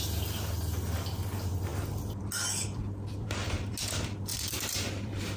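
Silicone pastry brush dabbing melted butter onto a hot, freshly baked stollen, with a sharp clink about two seconds in and a quick run of clinks and taps between three and a half and four and a half seconds in.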